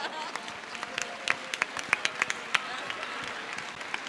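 Scattered clapping from a church congregation, a dozen or so sharp separate claps over a faint haze of applause, thinning out after about three seconds.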